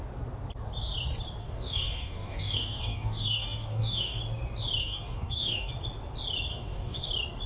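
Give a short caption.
Wild songbirds singing and calling.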